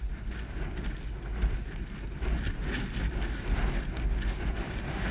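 A pony's hoofbeats on a soft grass and dirt track, heard from the saddle, with wind rumbling on the helmet camera's microphone; the sound grows louder after the first second or two.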